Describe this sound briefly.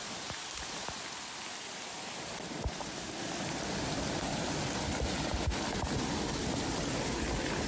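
Steady heavy rain falling on forest foliage, with scattered sharp drop hits.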